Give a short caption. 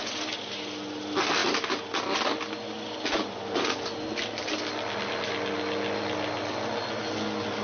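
Bissell CleanView upright vacuum running steadily on carpet.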